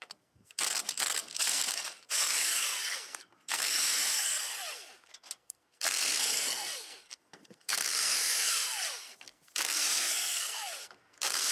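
Cordless impact wrench running bolts out of a small engine's crankcase cover in a string of bursts, most a second or two long, its pitch falling as each burst winds down.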